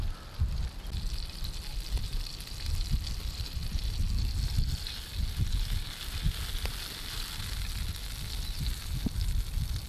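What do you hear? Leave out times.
Onions and tomatoes sizzling in oil in a pan over a wood fire, over a heavy, uneven low rumble.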